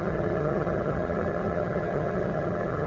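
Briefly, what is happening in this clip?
Blade 350 QX2 quadcopter's four motors and propellers buzzing steadily, heard from the camera on board.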